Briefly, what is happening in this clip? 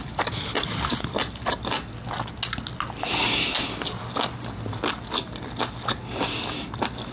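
Close-miked chewing of abalone with rice and fish-roe sauce: a quiet, continual string of small sharp clicks and crunches from the mouth.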